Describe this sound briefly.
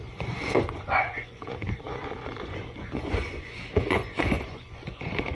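A cardboard figurine box being handled and opened by hand: scattered rustling and scraping of cardboard flaps with sharp taps and clicks.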